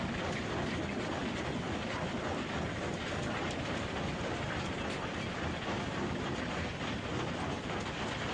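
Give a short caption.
Broken rock tumbling down a steel feed chute into a rock crusher.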